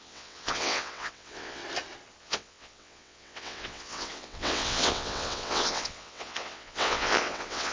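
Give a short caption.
A steel shovel scooping horse manure from a tractor's front-loader bucket.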